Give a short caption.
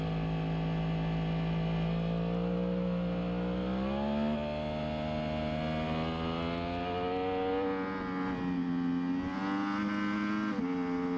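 2015 Yamaha R1M's crossplane inline-four at full throttle, heard onboard.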